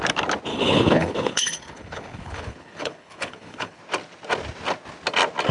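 Metal scraping, then a string of irregular light clicks and knocks, as the lower mounting bolt of a Honda ADV 150's rear shock absorber is pulled out and the shock worked free.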